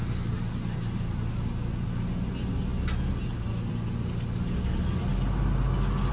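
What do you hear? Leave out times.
City bus engine running with a steady low drone as the bus creeps through traffic, heard from inside the bus.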